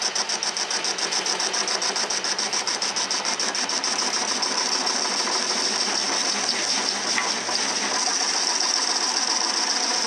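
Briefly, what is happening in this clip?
A 10-inch Logan metal lathe running under power feed while a high-speed steel tool bit cuts a steel part. It makes a steady high whine over a fast, even mechanical clatter.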